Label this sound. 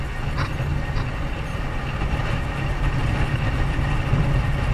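vehicle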